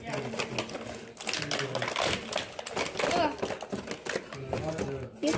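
Handling noise: a quick run of clicks and rattles as small objects are handled, densest in the first half, with bits of a voice.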